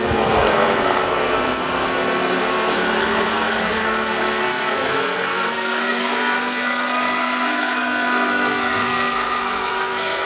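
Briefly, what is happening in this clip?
Raptor 30 radio-controlled helicopter's nitro glow engine and rotors running at flying speed, a steady whine whose pitch swings up and down repeatedly as the model flies past and turns.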